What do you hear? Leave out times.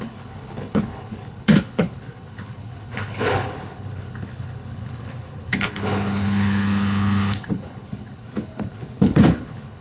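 Portable 2.5 kVA Multipro mini spot welder: a few clicks and clanks from its lever arm and the sheet steel.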